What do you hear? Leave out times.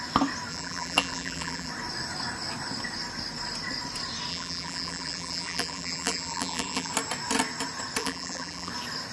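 Clicks, knocks and light scraping of a Lansky knife-sharpening kit being handled: the metal clamp, its thumbscrew, the hone and guide rod knocking together, with a steady high-pitched chirring tone behind.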